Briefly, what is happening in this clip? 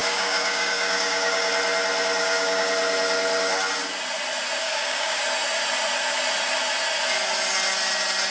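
CNC router spindle running with a carbide end mill slotting aluminum: a steady whine over cutting noise, without bogging down.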